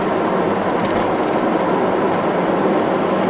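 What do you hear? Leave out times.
Steady road noise inside a moving car's cabin: tyre and wind noise at cruising speed, loud and even, with a few faint clicks.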